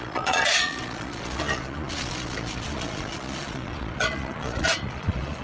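A few sharp metallic clinks with a brief ring: a loud one about half a second in, then two lighter ones near the end, over a steady low rumble of wind and distant city.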